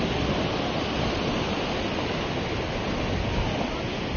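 Sea surf breaking and washing up the shallows, a steady rushing hiss with no pauses.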